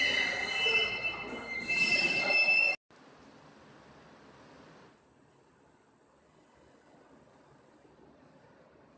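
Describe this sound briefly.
Punches and kicks landing on a handheld kick shield in an echoing gym.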